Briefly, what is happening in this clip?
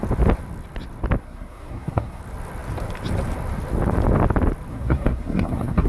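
Wind buffeting the microphone of a camera riding on a recumbent trike at speed: a low, rushing roar with irregular gusts and sharp pops.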